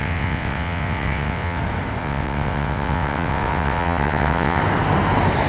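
Steady low outdoor background rumble with no distinct events, slowly growing a little louder.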